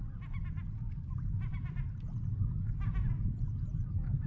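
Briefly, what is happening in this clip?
Seabird colony calling: many overlapping calls over a steady low rumble.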